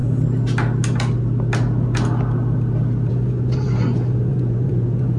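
A steady low hum, most likely the bathroom's ceiling exhaust fan, runs throughout. Over it come a scatter of sharp knocks and clunks from the wooden folding attic ladder as it is handled and weighted, several in the first half and one more near the end.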